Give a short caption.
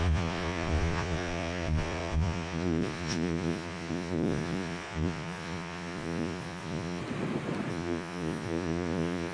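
Gusty storm wind blowing across the microphone.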